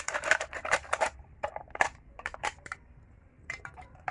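A thin aluminium beer can being cut open with a knife: crinkling metal and sharp clicks, thick for the first second or so, then scattered clicks.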